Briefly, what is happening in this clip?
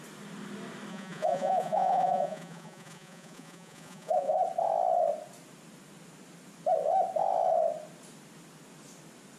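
A spotted dove cooing.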